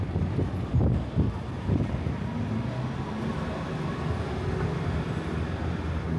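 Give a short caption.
Hong Kong double-decker tram running along its street track, heard from on board: a steady low rumble and hum with a few short knocks, amid city traffic.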